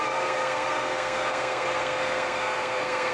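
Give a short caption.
John Deere 1026R compact tractor and its front-mounted 47-inch snowblower running steadily while throwing snow, heard from inside the tractor's cab as a steady whine over the engine.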